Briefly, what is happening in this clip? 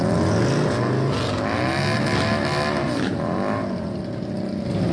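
Several cruiser motorcycles, Harley-Davidson V-twins among them, idling and being revved close by. The engine pitch rises and falls again and again as throttles are blipped.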